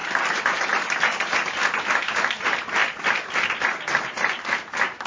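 Audience applauding, the dense clapping thinning to scattered separate claps near the end.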